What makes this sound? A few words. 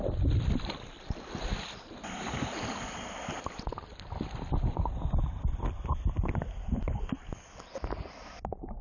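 water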